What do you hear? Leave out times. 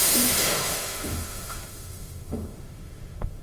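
A bowlful of milk tipped from a steel bowl into a kadai.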